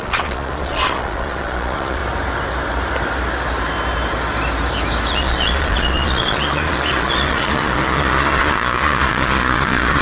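Outdoor ambience: a steady low rumble and a hiss that swells toward the end, with small birds chirping briefly in the middle.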